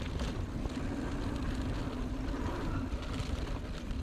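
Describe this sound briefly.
Mountain bike riding down a dirt singletrack trail: steady wind rush on the camera microphone and tyre noise on dirt, with frequent short knocks and rattles from the bike over roots and rocks.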